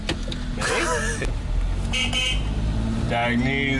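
Car engine heard inside the cabin as a steady low drone, with people laughing and voices over it.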